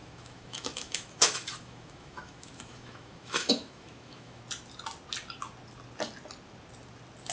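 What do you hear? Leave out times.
Close-up eating sounds of blue crab: shell pieces snapping and clicking as the legs are picked apart, with sucking and chewing as the meat is drawn out, in irregular short bursts.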